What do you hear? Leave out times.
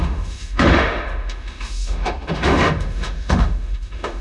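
Hand-work on the car's sheet-metal floor: scattered knocks, clunks and scrapes as a screwdriver and hands lever a gasket and panel into place against the crossmember.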